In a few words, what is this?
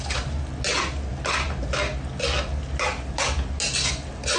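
ladle and wok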